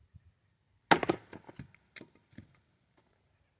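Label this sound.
splitting axe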